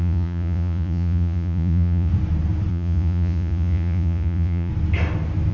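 A towboat's diesel engines running under way, heard from inside the wheelhouse as a steady low rumble with a constant hum. A brief higher sound comes about four and a half seconds in.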